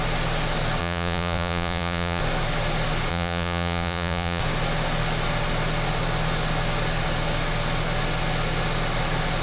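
A steady low hum with an even hiss, as from a fan or small motor running, unchanging throughout.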